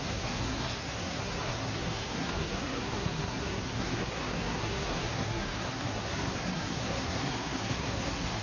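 Loud, steady rush of river water pouring over a concrete weir and through its outlets, crashing into churning white water below.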